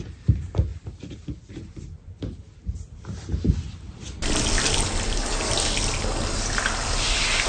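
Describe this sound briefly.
Soft rustles and light knocks of towels being laid out on a wooden floor.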